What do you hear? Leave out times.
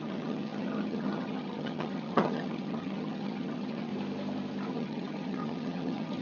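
Aquarium pump humming steadily, with water bubbling and trickling in the tank.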